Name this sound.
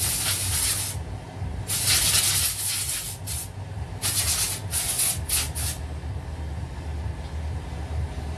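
spray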